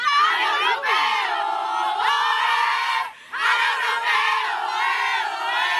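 A group of young women footballers shouting and cheering together, many voices at once. The noise breaks off for a moment a little past halfway, then starts up again.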